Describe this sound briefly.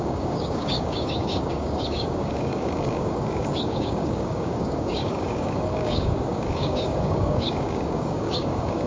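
Eurasian tree sparrows chirping.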